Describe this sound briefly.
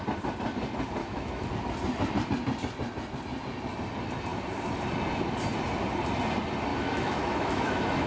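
An express train's passenger coaches pass close by at speed. The wheels make a steady rush on the rails with a rhythmic clickety-clack, and the loudness beats up and down as each coach's wheelsets go by.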